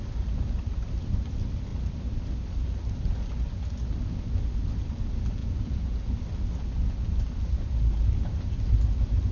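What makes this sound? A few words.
thunderstorm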